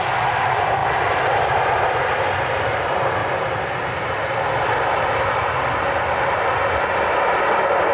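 Jet engines of a Boeing 787 Dreamliner running at high power as it rolls along a wet runway, throwing up spray: a loud, steady jet roar that dips slightly about halfway through.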